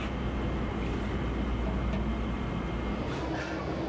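Steady workshop rumble with a low hum, and a few light clicks as aluminium pots are set down.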